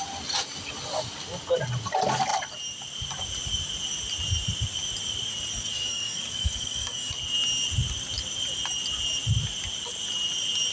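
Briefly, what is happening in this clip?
Steady high-pitched insect chorus, with a few scattered knocks and low thumps.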